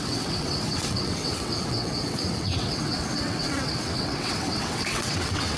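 An insect chirping in a steady, high-pitched pulse, about four chirps a second, with a few faint rustling clicks near the end.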